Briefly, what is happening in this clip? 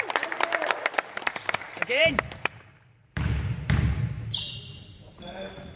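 Basketball game in a large sports hall.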